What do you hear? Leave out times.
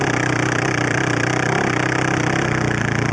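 Honda TRX700XX sport quad's single-cylinder four-stroke engine, fitted with an aftermarket FMF exhaust, running under way, the revs dipping and climbing back several times as the throttle is let off and opened again.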